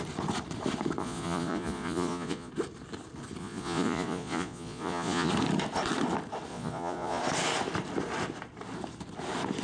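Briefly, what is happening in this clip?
A fabric backpack being handled: its cloth rustling and scraping in irregular bursts, with scattered clicks and knocks from its plastic buckles and webbing straps.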